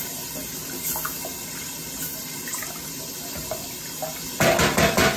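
A wooden spoon stirs stock in a stainless steel saucepan, the liquid swishing quietly with small scrapes. About four and a half seconds in come four quick, sharp knocks as the spoon is tapped against the pot.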